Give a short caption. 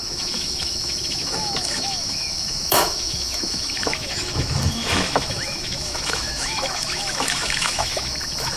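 A hand mixing flour into a wet yogurt, milk, oil and egg mixture in a glass bowl, bringing it together into dough: soft, irregular squishing and scraping of fingers through the wet flour and against the glass.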